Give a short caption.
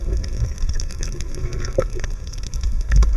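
Underwater ambience on a coral reef: a steady low rumble of moving water with faint, continuous crackling and clicking throughout.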